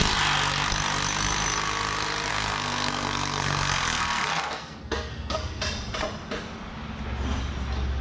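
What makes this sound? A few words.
power tool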